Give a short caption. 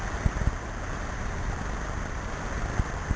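Steady rush of flowing creek water mixed with low wind rumble on the microphone, with a few soft low bumps.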